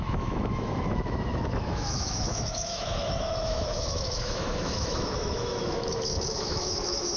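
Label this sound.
electric go-kart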